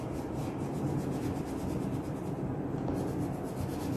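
Green wax crayon rubbed back and forth on drawing paper as a circle is shaded in: a steady, soft scratching.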